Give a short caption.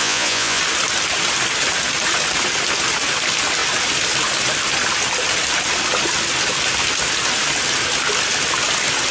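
Waterfall: water falling and splashing onto rock, a steady even rush with fine droplet splashes scattered through it.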